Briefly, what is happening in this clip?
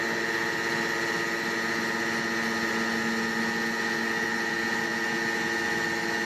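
Machine pile-driving rig running steadily: its motor and hydraulics give a constant drone with a high whine.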